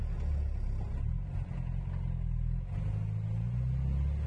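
Toyota's engine heard from inside the cabin while driving, a low running rumble whose pitch rises as it speeds up in the second half.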